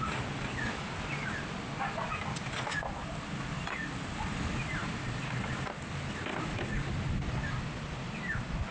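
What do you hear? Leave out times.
Scattered sharp plastic clicks and knocks from hands unfastening and handling a car's plastic air filter housing, with short bird chirps in the background.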